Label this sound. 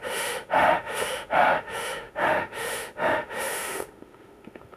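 panting breath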